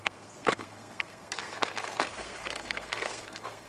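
Handling noise as the camera is moved about on concrete: a few sharp knocks in the first second, then about two seconds of crackly scraping and rustling.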